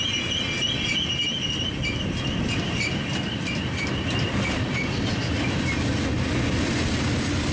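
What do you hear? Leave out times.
Freight train cars rolling past with a steady rumble and clickety-clack of the wheels on the rail joints.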